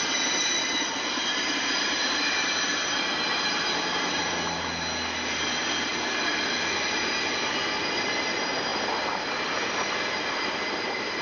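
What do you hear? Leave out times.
Passenger train cars rolling across a steel truss bridge.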